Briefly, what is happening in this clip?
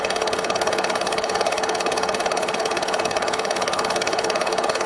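Steady whirring and light clatter of an 8mm film projector running, an even mechanical hum that holds unchanged throughout.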